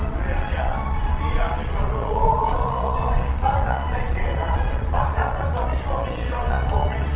C. Felipe B. Martínez Chapa, Hispano, León, Gto., Mexico - Caminando dentro de The Home Depot, León Guanajuato, por todas las secciones de la tienda.
Walking inside The Home Depot, Leon Guanajuato, by all the sections of the store.
I made this recording on September 13th, 2021, at 1:33 p.m.
I used a Tascam DR-05X with its built-in microphones and a Tascam WS-11 windshield.
Original Recording:
Type: Stereo
Caminando dentro de The Home Depot, León Guanajuato, por todas las secciones de la tienda.
Esta grabación la hice el 13 de septiembre de 2021 a las 13:33 horas.
Usé un Tascam DR-05X con sus micrófonos incorporados y un parabrisas Tascam WS-11.
Guanajuato, México, 13 September 2021